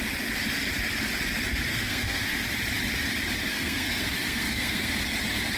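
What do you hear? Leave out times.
Wind buffeting the microphone as a fluttering low rumble, over a steady even hiss of outdoor background noise.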